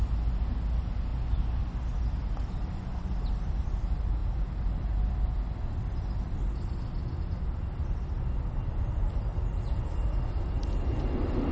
In this place were created community kitchen gardens.
Lisboa, Portugal, 3 December